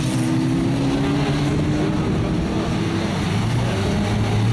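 Engines of several winged stock cars running together on the track, a steady drone whose pitch drifts slowly up and down.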